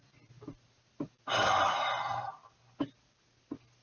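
A man sighs once, a long breathy exhale lasting about a second, with a few faint short clicks before and after it.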